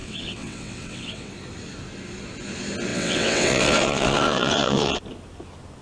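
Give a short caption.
Electric motor and gearbox whine of a Traxxas TRX-4 radio-controlled crawler driving through snow.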